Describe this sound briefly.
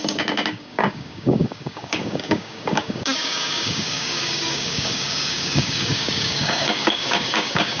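Wooden block used as a mallet, knocking wooden dowels into holes in wooden discs.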